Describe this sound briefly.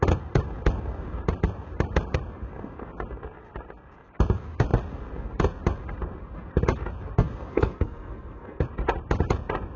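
Fireworks display.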